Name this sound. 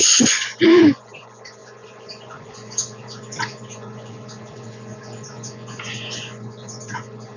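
giggling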